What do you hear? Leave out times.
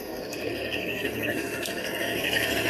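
Farm tractor's engine running, growing steadily louder as the tractor approaches.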